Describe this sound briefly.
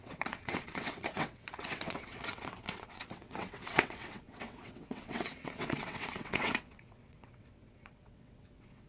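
A cat tearing and crumpling a paper envelope with its teeth and claws: paper rips and crinkles.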